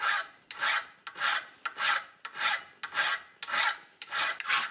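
Hand file strokes on a small piece of angle iron clamped in a bench vise: a flat file squaring off the outside teeth of a toothed gripping plate. The strokes are even and steady, a little under two a second.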